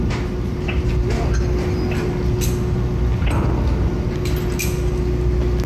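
Steady low drone of a large car ferry's engines and machinery with a steady hum through it. Scattered metallic clanks and clicks are heard over it, the loudest about three and a half seconds in.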